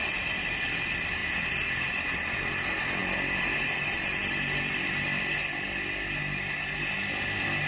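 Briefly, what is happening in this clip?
Cessna 208 Caravan's Pratt & Whitney PT6A turboprop running at low power on the ground, a steady high turbine whine over the low drone of the propeller.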